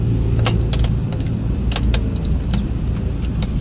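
A scattering of light clicks and taps, about eight, as the plastic and aluminium parts of a kayak cart's frame and axle are handled and fitted together, over a steady low background rumble.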